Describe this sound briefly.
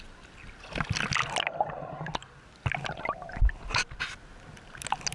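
Water sloshing, gurgling and splashing right against a waterproof camera held at the surface by a swimmer, the camera dipping under and back out, with irregular sharp splashes.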